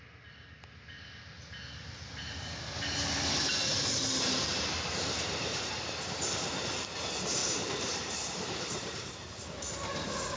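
Amtrak passenger train passing at speed. A rushing roar of wheels and air swells as it approaches and is loudest about three and a half seconds in, then the cars clatter over the rail joints in quick regular clicks as they go by.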